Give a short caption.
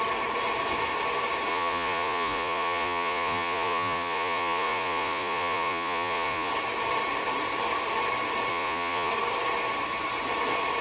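KitchenAid tilt-head stand mixer running steadily, its beater whipping butter in the stainless steel bowl. The motor gives an even whine at one constant pitch over a noisy hum.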